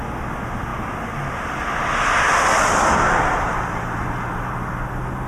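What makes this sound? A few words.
car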